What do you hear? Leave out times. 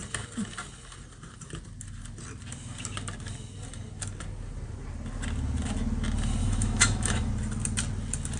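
Hands handling thin wires against the plastic frames of computer cooling fans: light rustling, small clicks and scrapes.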